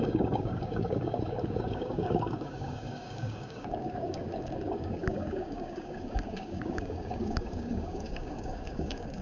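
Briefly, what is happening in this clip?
Muffled underwater rushing and rumbling of a scuba diver's exhaled regulator bubbles.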